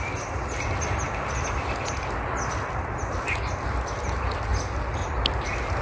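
Scrubland ambience: short, high-pitched chirps from wildlife repeat about twice a second over a steady hiss, with a low rumble underneath.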